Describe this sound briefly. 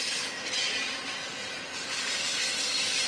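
Double-stack intermodal freight train rolling past: steel wheels running on the rails with a steady rush, and short high-pitched wheel squeals that come and go.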